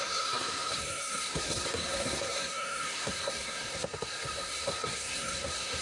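An electric motor starts abruptly and runs with a steady high whine, its pitch rising briefly a few times, while scattered clicks and rattles sound over it.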